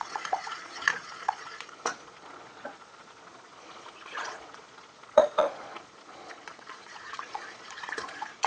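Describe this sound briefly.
A utensil stirring thick sauce in a stainless steel saucepan, clinking and scraping against the pot's sides in quick, uneven taps, with a few louder knocks against the metal.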